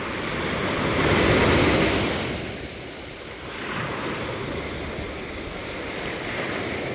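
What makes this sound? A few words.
ocean waves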